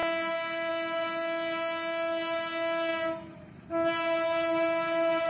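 Diesel locomotive horn of an approaching passenger train, sounding in long, loud, steady blasts: the first breaks off about three seconds in, and the next starts about half a second later.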